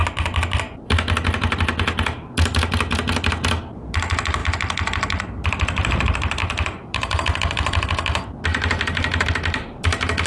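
Leaven K620 60% mechanical keyboard being typed on fast, its alphanumeric key switches clacking in runs of a second or so with brief pauses between.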